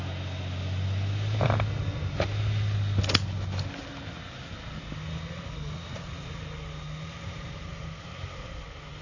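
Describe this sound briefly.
Front-wheel-drive Ram ProMaster van's engine pulling the van through deep snow.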